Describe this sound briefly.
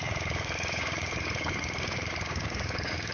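A fishing boat's engine running steadily, a dense low chugging with a thin high whine over it.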